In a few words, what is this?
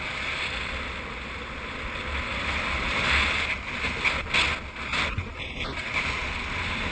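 wind noise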